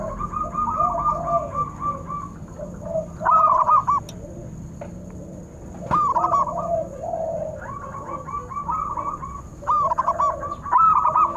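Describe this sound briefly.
Zebra doves (perkutut) cooing.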